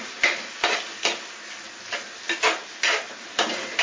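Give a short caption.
A long metal spoon stirring and scraping a thick onion-tomato masala in a clay pot, over a steady sizzle of frying.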